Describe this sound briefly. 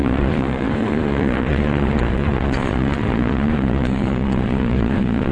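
Yamaha four-stroke three-cylinder snowmobile running at a steady trail speed, heard from the rider's seat. Its engine note drifts slightly up and down.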